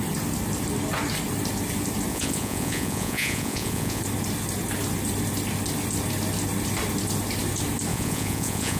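A steady low mechanical hum with a faint rumble, with a few short clicks and knocks over it as a door is opened and a plastic laundry basin is handled.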